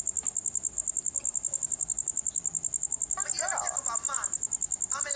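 A cricket chirping in a fast, even, high-pitched pulse, about eight or nine chirps a second. A voice speaks briefly about three seconds in.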